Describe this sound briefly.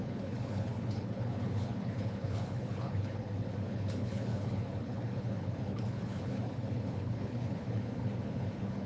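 Metal spatula scraping and clinking against a large metal kadai as chicken and potato pieces are stirred and fried down.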